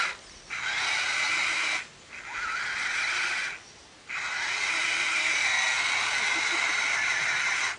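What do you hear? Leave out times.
Electric motor and gearbox of an RC scale off-road truck whining in repeated bursts of throttle, on and off about a dozen times, as it struggles through deep mud. Its tyres churn and splash muddy water.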